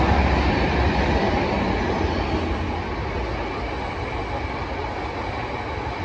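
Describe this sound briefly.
Diesel freight locomotive passing.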